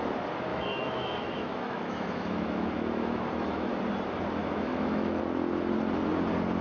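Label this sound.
diesel locomotive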